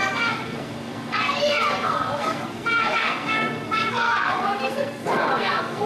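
A group of young children calling out and chattering together in overlapping high-pitched voices, in several bursts.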